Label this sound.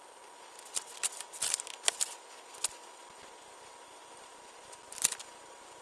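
book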